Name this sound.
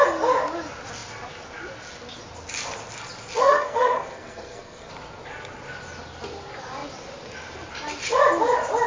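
dog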